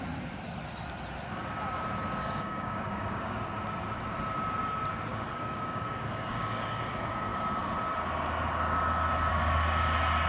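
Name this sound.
jet engine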